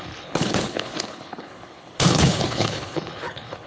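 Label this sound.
fireworks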